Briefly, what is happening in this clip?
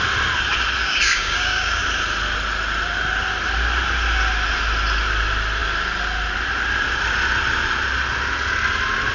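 Racing kart's engine heard onboard, running continuously with its pitch rising and falling as the throttle is worked through the corners, over a heavy low rumble.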